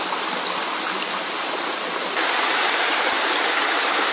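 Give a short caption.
Small woodland waterfall splashing over rock ledges into a pool, a steady rush of water.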